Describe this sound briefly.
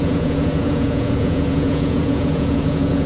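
Gravity-feed paint spray gun hissing steadily as it atomises paint onto a car's front end, over a steady motor hum.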